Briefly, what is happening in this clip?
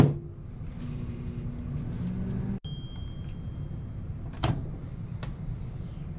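Microwave oven.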